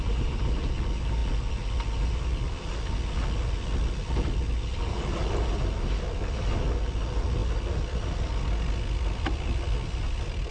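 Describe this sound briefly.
Steady low wind rumble on a bike-mounted action camera's microphone, mixed with gravel-bike tyres rolling over a dirt trail and occasional small clicks and rattles.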